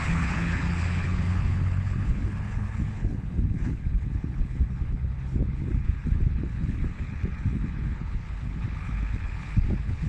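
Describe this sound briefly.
Wind buffeting the microphone in a continuous low rumble.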